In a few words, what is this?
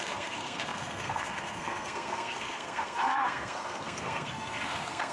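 animal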